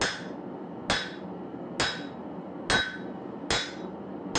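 Six hammer blows, a little under a second apart, on the top die of a blacksmith's guillotine tool, pinching a red-hot bar between mild-steel necking dies to forge down a knife tang. Each blow rings briefly off the steel, over a steady rushing noise.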